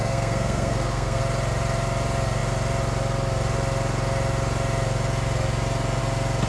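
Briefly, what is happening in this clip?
Split-fire 2265 log splitter's small gas engine running steadily at a constant speed.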